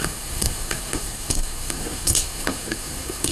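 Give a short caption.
Scissors snipping through plastic needlepoint canvas along its grid: a run of small crisp clicks.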